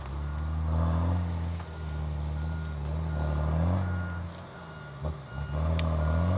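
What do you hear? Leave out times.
Heavy diesel machine's engine revving up and down as it works, with its backup alarm beeping.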